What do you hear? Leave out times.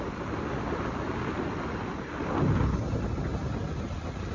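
Wind rushing over the microphone of a phone on a moving motorcycle, mixed with the motorcycle's running and road noise.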